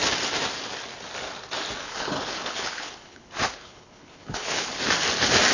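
Plastic sheeting rustling and crinkling in three bouts, with a single sharp click about midway, as a freshly handled clay mug is covered to firm up slowly.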